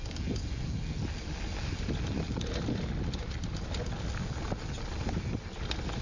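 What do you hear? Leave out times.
Wind buffeting the microphone of a camera on a moving mountain bike, a steady low rumble, with the tyres rolling over a gravel and dirt track and the bike giving many short rattling clicks.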